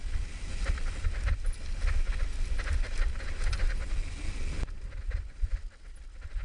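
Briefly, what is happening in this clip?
Mountain bike rattling down a rocky, rooty forest singletrail, with a steady low rumble of wind on the camera's microphone and many knocks as the wheels hit roots and stones.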